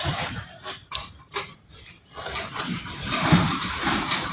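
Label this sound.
beading roller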